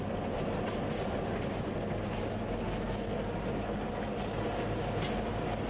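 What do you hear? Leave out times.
EMD SD50 diesel locomotive running under way, its 16-cylinder two-stroke EMD 645 engine working steadily over the rumble of the train.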